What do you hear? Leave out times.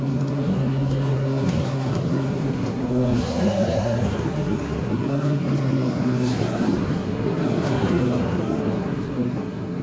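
On-board ride noise of an Iveco Urbanway 18 articulated bus running on compressed natural gas: a steady engine hum whose pitch rises and falls as the bus speeds up and slows, over road rumble.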